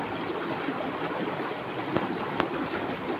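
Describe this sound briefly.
Steady, even rushing noise like running water.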